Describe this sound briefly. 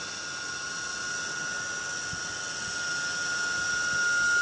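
RC coaxial helicopter hovering with its rotors at slow head speed: a steady high-pitched whine that swells and eases slightly as it moves about.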